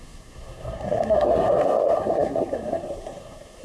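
Scuba diver's exhaled air bubbling out of the regulator, heard underwater: one surge of bubbling that swells about a second in and fades out over the next two seconds.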